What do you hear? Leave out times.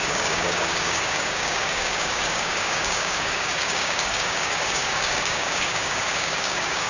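Heavy rain pouring onto waterlogged paving and foliage: a steady, dense hiss with scattered sharper drips and splashes.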